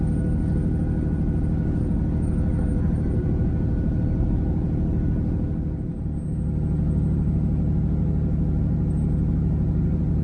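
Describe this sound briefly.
Kenworth W900 semi truck's diesel engine pulling a loaded trailer up a long mountain grade, running steadily under load.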